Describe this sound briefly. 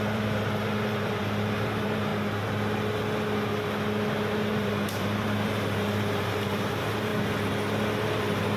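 Caterpillar D6R XL bulldozer's diesel engine running steadily at high speed while the blade pushes soil.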